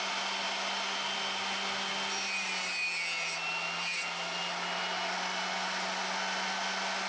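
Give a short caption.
A drill bit sharpener's grinding wheel running steadily with a constant motor hum, a large twist drill bit held in its jig and ground against the wheel with a rasping hiss.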